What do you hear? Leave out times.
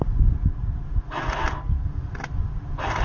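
Electric arc welding on sheet steel.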